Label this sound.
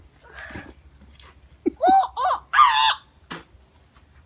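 child voice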